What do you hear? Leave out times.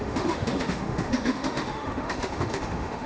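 Mumbai suburban local trains: the electric multiple unit carrying the recording runs at speed, its wheels clattering rapidly over rail joints, while another local passes on the next track.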